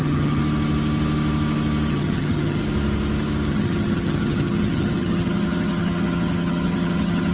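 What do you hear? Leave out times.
Minivan engine starting in the cold, its revs sweeping up briefly as it catches.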